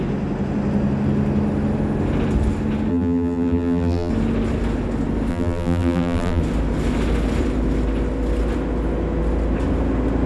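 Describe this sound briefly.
Alexander Dennis Dart single-decker bus heard from inside the saloon while it drives: a steady engine and drivetrain drone with heavy low rumble, its pitch drifting slightly as the speed changes, and occasional knocks and rattles from the body.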